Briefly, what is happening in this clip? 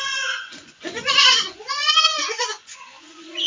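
A young goat kid bleating in a series of short calls.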